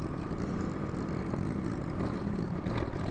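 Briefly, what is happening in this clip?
A Trailmaster MB200 minibike's small single-cylinder engine running steadily as it is ridden, with frequent rattles and clatter from the bike on rough trail.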